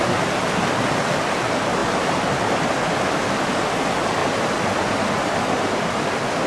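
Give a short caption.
Shallow mountain river rushing over rocks and boulders: a steady, unbroken rush of whitewater.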